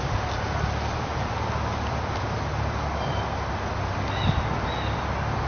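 Outdoor ambience: a steady low rumble with a few faint bird chirps around the middle and a couple of light taps.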